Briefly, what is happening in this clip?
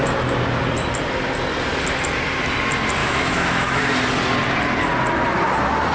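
Boeing 777-300ER's GE90 jet engines running at high thrust on the take-off roll, a loud steady roar.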